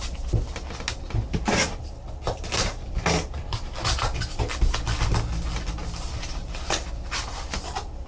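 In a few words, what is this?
card pack wrapper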